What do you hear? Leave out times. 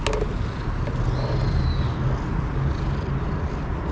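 Tabby cat purring steadily while its chin and cheeks are scratched, close to the microphone.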